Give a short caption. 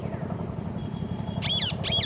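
Rose-ringed (ringneck) parakeet giving short, shrill screeching calls in quick runs of two to six, with quieter gaps between runs, over a steady low hum.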